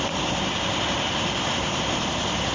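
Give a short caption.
Heavy diesel engines of a Mercedes-Benz coach and a Mitsubishi truck running at idle, close by and steady.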